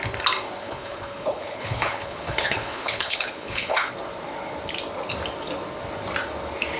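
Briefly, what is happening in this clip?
A spatula stirring a stainless-steel saucepan of freshly watered lentil soup: liquid sloshing with repeated small knocks and scrapes against the pot, over a steady hum.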